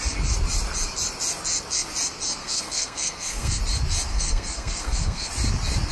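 Insects shrilling in rapid, evenly repeated pulses, about four a second. A low rumbling underneath grows stronger in the second half.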